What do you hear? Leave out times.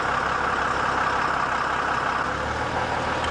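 Deutz-Fahr Power Liner Climber hillside combine harvester running steadily as it harvests, engine and threshing machinery together.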